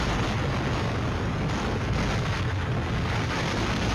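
Hurricane Irma's wind blowing hard with rain, a loud steady rush with heavy rumbling buffets from the wind hitting the microphone.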